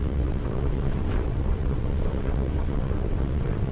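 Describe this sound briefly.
Steady low rumble of road and engine noise inside a lorry cab cruising on the motorway.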